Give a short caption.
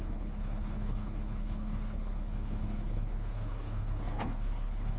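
2000 Chevrolet rollback truck's engine idling steadily, its low even hum unchanged throughout.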